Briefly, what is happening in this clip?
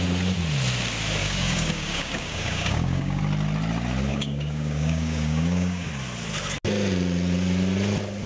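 Off-road vehicle engines revving hard, the pitch climbing and dropping again and again as the vehicles power through deep mud and water, with a steady rush of splashing.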